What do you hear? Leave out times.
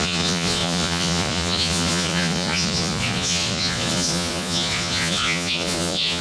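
Water spraying from a handheld shower head onto hair and running into a shampoo basin, with irregular small splashes and drips.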